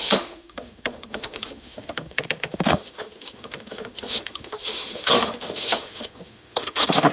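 Metal bars being worked off a power recliner's drive shaft: a string of light clicks and scrapes with a few sharper knocks and a longer rattle near the end, as the stuck pieces are pried loose.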